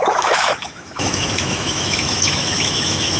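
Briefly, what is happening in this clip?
Crickets and other insects chirping in the waterside reeds.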